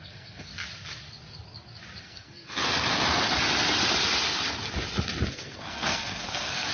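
Dry corn husks, cobs and sacks rustling as they are handled. The rustling starts suddenly about two and a half seconds in, with a few sharp knocks of cobs. Before that there is only faint background.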